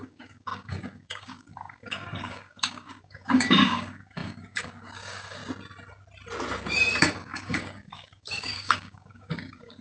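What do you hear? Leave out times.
Close-miked eating sounds: fingers squishing rice and egg curry against a steel plate, with chewing and lip smacks, as a run of soft irregular clicks and squelches.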